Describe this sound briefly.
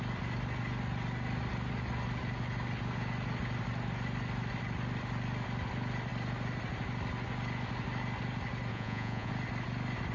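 Swapped-in Briggs & Stratton 205cc four-stroke engine on a Jacobsen Greens Mower 22 reel mower, just started and running steadily at a constant speed.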